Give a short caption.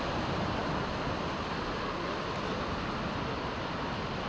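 Sea surf washing steadily on a sandy shore, mixed with wind buffeting the microphone.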